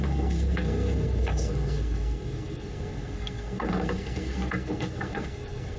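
Metal wrench working a threaded fitting on a water heater's gas control valve: scattered sharp metallic clicks and knocks, several close together about three and a half to four and a half seconds in, over a steady low hum.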